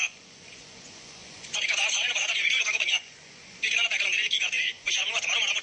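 A person speaking in several short stretches with pauses between, the voice thin and tinny like audio heard over a telephone.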